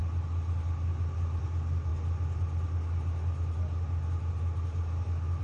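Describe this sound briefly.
Tugboat's diesel engines running steadily under moderate power while pushing a barge ahead, heard as a deep, even drone from inside the wheelhouse.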